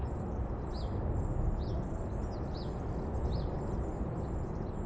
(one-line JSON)
{"title": "Recanto da Rua Nova, Avintes, Portugal - CIS exterior", "date": "2022-04-06 11:00:00", "description": "Recording made outside of Centro de Inclusão Social with a Sony M10. Traffic, birds and dog barks in the background.", "latitude": "41.12", "longitude": "-8.57", "altitude": "34", "timezone": "Europe/Lisbon"}